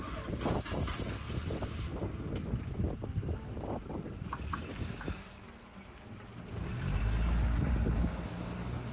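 A sedan car moving slowly past close by, with heavy wind buffeting on the microphone that is strongest about seven to eight seconds in.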